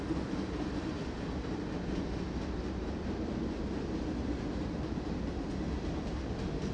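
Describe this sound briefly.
Freight train cars rolling past, a string of tank cars and covered hoppers, their wheels on the rails making a steady rumble.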